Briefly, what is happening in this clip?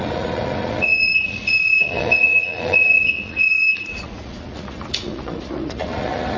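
Needle detector's alarm beeping in two runs of about five quick high beeps each, signalling that its sensor has picked up the metal needle in the test piece passing through. Under the beeps the conveyor belt runs with a steady low hum.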